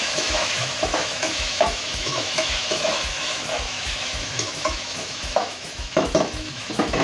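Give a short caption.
Deli shaved bacon sizzling as it fries in hot oil in a metal pot.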